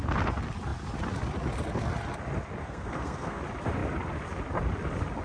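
Wind buffeting the microphone: a gusty low rumble with no voices, easing slightly after a cut about two and a half seconds in.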